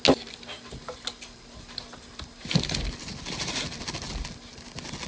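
Hose fittings being handled on a tabletop. There is a sharp click about a third of a second in, then faint rubbing and small taps from about halfway through as a fitting is pushed toward the pump.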